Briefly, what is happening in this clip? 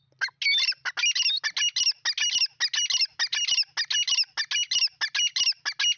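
Grey francolin calling loudly in high-pitched notes.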